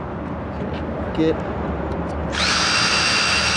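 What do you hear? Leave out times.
Cordless drill running in five short bursts, each spinning up with a short rising whine, to mount a load resistor on the vehicle.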